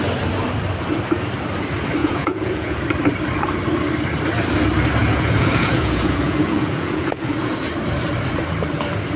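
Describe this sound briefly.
Steady road traffic: vehicle engines running with a continuous low rumble and road noise, heard from a moving vehicle in city traffic.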